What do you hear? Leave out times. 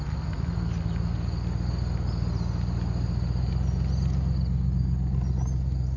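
Truck driving slowly.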